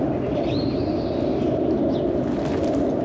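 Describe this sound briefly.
Domestic pigeons bathing in a shallow water tray.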